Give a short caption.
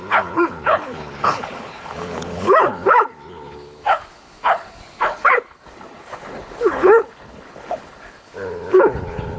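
A collie barking over and over at a passing boat: sharp single barks at irregular spacing, sometimes two or three in quick succession, with a few short pauses.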